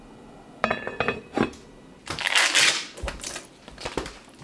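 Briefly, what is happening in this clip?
Kitchen handling sounds.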